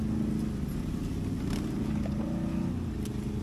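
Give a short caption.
ATV (quad bike) engine running under throttle, its revs rising and falling as it is ridden.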